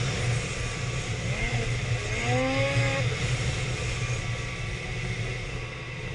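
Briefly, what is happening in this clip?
Two-stroke snowmobile engine heard from the rider's seat.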